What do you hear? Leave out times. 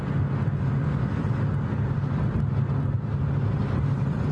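Car driving at a steady speed: a loud, steady, low drone of road and engine noise.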